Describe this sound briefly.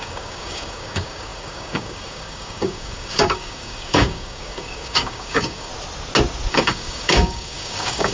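Wooden 2x4 boards knocking and clunking as they are set down on the van's floor and against a wooden bed frame: a string of sharp knocks.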